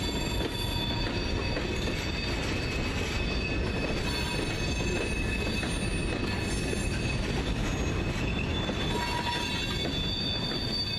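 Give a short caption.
CSX freight train's hopper and gondola cars rolling past on a curve: a steady noise of steel wheels on rail with a high wheel squeal held in several tones.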